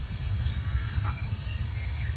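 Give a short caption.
Outdoor birds calling.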